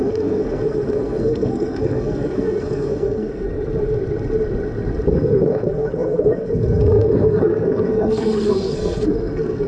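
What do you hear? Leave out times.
Underwater sound through a diving camera: a steady low drone with a scuba diver's regulator breathing. There are three short hissing inhalations and low rumbles of exhaled bubbles.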